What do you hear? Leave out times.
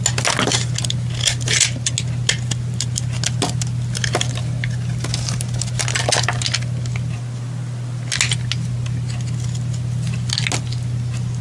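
Utility-knife blade carving slices off a bar of soap: irregular runs of crisp crunching and cracking as each slice splits and breaks away, some strokes coming in quick clusters and others alone. A steady low hum runs beneath.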